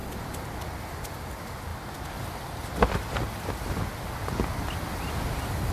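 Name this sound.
owl chick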